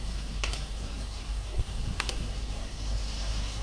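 A few computer mouse clicks, the clearest about two seconds in, over a faint steady low hum.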